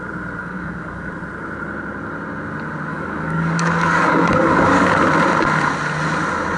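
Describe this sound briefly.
Toyota Land Cruiser off-roading on a dirt track, its engine running steadily with tyre and wind noise, heard from outside the body by the rear wheel.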